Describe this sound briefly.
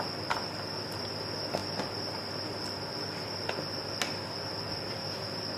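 Wooden spatula stirring a thin mutton curry in a large metal pot, with a few faint scattered taps. Under it runs a steady hiss and a constant high-pitched whine.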